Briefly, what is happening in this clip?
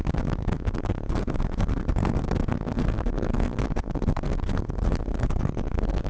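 Porsche 911SC's air-cooled 3.0-litre flat-six running loud and steady as the car drives at speed, heard from inside the cabin, with road and tyre noise.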